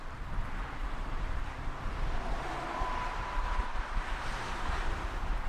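Wind buffeting the microphone of a camera carried on a moving bicycle, over the steady rush of motorway traffic passing below.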